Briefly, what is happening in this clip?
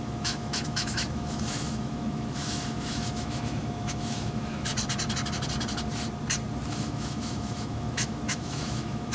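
Ohuhu alcohol marker strokes on sketchbook paper: faint, quick scratchy strokes in runs, with short pauses between them.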